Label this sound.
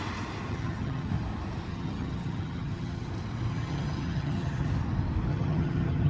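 train horn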